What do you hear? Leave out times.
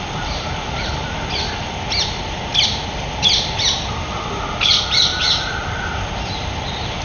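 Forest ambience: a steady high-pitched insect drone of two unbroken tones.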